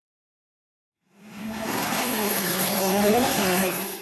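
Race car engine running with tyre noise. It swells in a little over a second in, with a wavering engine note and a steady high whine above it, then dies away quickly at the end.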